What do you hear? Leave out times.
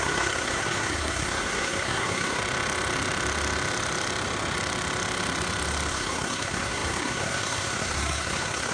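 Automatic bag cutting and stitching machine running.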